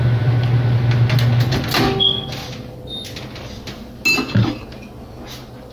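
Steady low hum that cuts off about one and a half seconds in, then a sharp clink with a brief ring and, about two seconds later, two quick clicks: kitchen handling sounds of seasoning bottles, a flip-top cap and a glass bottle, being used over a pot.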